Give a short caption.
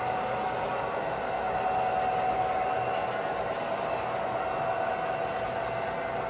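Model freight train running on its layout track: a steady whirring rumble of wheels on rails as a long string of double-stacked container well cars rolls past, with a faint steady whine over it.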